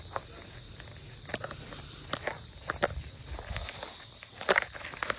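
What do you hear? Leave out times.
Footsteps on grass, a run of irregular soft knocks, from someone walking while filming.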